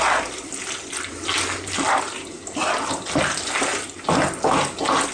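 Wooden spoon stirring macaroni through a thick cheese sauce in a frying pan: repeated, irregular wet squelching strokes with the spoon scraping the pan.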